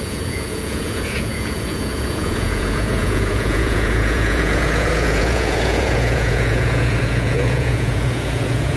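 Large diesel coach bus driving slowly past close by: a low engine drone that builds about one and a half to two and a half seconds in, loudest as the bus draws level, with tyre and road noise, then easing slightly near the end.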